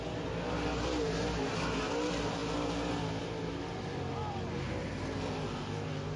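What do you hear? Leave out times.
Dirt-track race car engines running and revving as cars circle the oval, the sound swelling and fading as they pass the grandstand.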